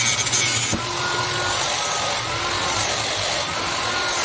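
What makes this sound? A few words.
angle grinder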